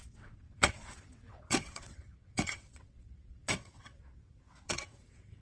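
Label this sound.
pickaxe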